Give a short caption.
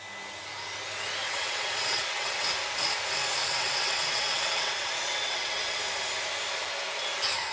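Electric chop saw starting up with a rising whine and cutting through a block of softwood at an angle. After the cut the motor runs free and winds down with a falling whine. Two faint clicks come before it starts.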